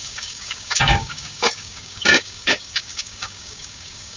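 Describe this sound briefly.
Wooden spatula scraping and tapping against a wok while stirring onion, garlic and ginger frying in oil, over a faint sizzle.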